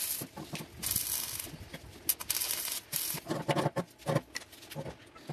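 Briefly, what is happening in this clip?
Arc welding crackling and sputtering in irregular spurts as a steel rebar rod is welded to upright steel strips.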